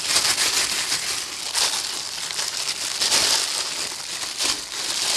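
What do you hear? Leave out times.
Hands squeezing and kneading moist fried rice and pressing it into balls, giving a continuous crackling, squishing sound with many small clicks, over a steady high hiss.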